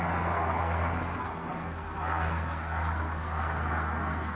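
Small boat engine running steadily, a low even hum with a rushing noise over it that swells and fades.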